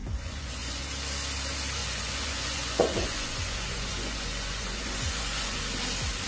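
Water poured into a hot wok of frying onions, spices and beef hits the oil and sizzles loudly, a steady hiss that stops abruptly near the end. A single knock about two and a half seconds in.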